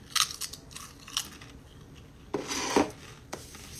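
Biting and chewing a Pringles potato crisp close to the microphone: a few short, sharp crunches, with the loudest crunching a little before the end.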